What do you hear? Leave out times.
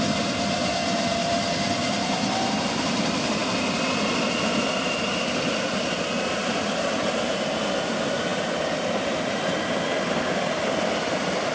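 Eurocopter EC135 P2+ helicopter running on the ground after start-up, its twin Pratt & Whitney PW206B2 turboshaft engines whining steadily while the main rotor turns.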